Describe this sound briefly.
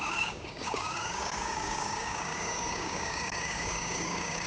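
Battery-powered ride-on toy motorcycle's electric motor running: after a quiet stretch with faint bird chirps.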